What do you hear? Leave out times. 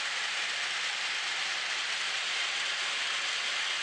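Two battery-powered Plarail toy trains, an E5 Hayabusa and an E6 Komachi full set, running together on plastic track: a steady, high whirring hiss from their small motors, gearboxes and wheels on the plastic rails.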